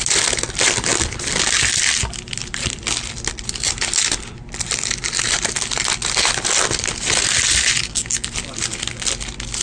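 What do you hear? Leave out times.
Baseball card pack wrappers crinkling as they are torn open by hand, with cards riffled and flipped through.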